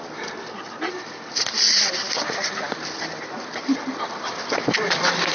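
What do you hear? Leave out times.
Puppies playing close to the microphone: scattered small clicks and scuffles.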